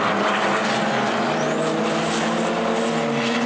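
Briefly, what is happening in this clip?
Several track-day cars, mostly Porsche sports cars, driving hard past one after another, their engine notes overlapping.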